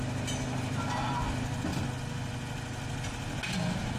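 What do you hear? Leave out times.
Truck-mounted borewell drilling rig's engine running steadily.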